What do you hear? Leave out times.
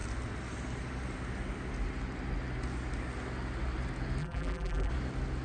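Chicken kebabs sizzling over glowing wood embers, the fire crackling faintly over a steady low hum.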